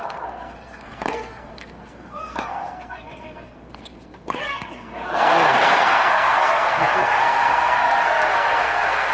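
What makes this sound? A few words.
tennis rally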